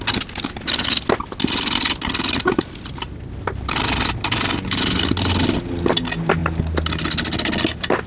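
Socket ratchet clicking in quick runs of about a second each as the motor's mounting bolts are backed out of the steel motor plate. Single sharp metal clinks fall between the runs.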